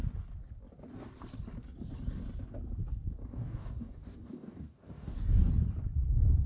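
Wind buffeting the microphone over boat and sea noise. The low rumble surges loud at the start and again from about five and a half seconds in.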